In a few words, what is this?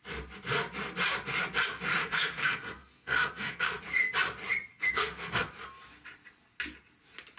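hand saw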